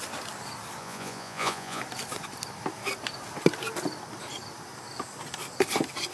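Footsteps over dry leaf litter and twigs: short, irregular crunches and snaps.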